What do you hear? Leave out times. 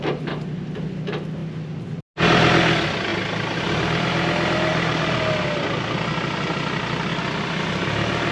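4WD ute's engine running under load as it tows a heavy boat trailer through soft sand, over a steady rush of tyre and track noise.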